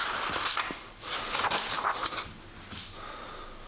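Sheets of paper rustling and crackling as they are leafed through by hand on a desk, in two busy spells with a short lull between.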